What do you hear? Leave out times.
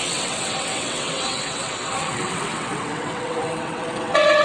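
Road traffic noise from a departing bus and a passing truck.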